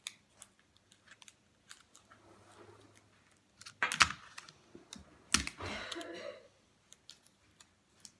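Adhesive tape being worked off a desktop tape dispenser onto a paper tag and stem: scattered small clicks and crinkles, a sharp knock about four seconds in, then tape pulled off the roll with a rasp lasting about a second.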